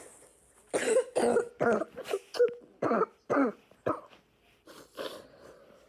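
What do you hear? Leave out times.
A child coughing in a string of short, loud coughs.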